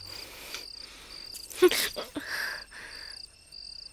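Crickets chirping in a steady, evenly spaced rhythm, a little under two high chirps a second. A brief sharp sound cuts in about two seconds in.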